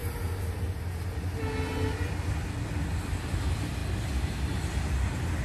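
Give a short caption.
Freight train of covered wagons rolling past at speed, a loud steady rumble of wheels on rail.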